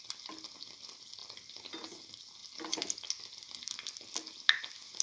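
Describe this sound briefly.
A banana-egg batter fritter frying in shallow oil: the oil sizzles steadily with frequent small pops and crackles.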